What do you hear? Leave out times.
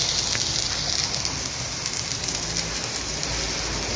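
Electric arc welding: the arc's steady crackling sizzle.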